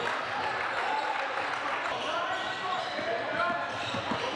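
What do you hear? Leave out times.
Live game sound of a basketball game in a gym: the ball bouncing on the hardwood court under a steady wash of indistinct, echoing talk and shouts from players and spectators.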